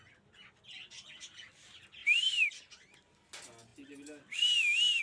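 Rose-ringed parakeets squawking: two loud, harsh screeches, the first a single rising-and-falling call about two seconds in, the second a double call about four and a half seconds in.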